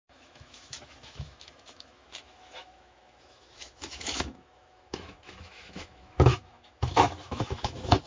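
Stiff white cardboard sheets handled over a cardboard box: irregular rustling and scraping of card, with a run of sharp knocks and slaps that are loudest in the last two seconds or so.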